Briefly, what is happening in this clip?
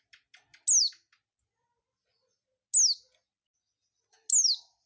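Female white-eye (pleci) calling.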